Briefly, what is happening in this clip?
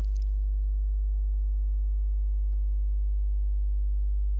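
Steady low electrical hum with a buzzy stack of overtones, from the recording setup.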